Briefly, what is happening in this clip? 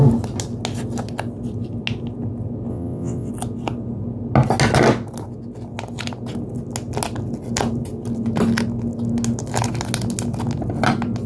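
Clear plastic wrapping crinkling and tearing as it is cut with scissors and pulled open around a block of putty. Scattered crackles run throughout.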